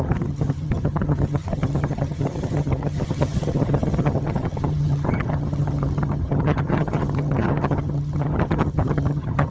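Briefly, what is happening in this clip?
Wind buffeting the microphone of a motor boat under way at speed, over the steady hum of its engine and the rush of water along the hull.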